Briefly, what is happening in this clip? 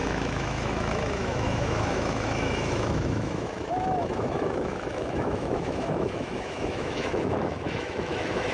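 A light helicopter's turbine engines and rotor running steadily and loudly as it takes off from a dusty field and climbs away overhead.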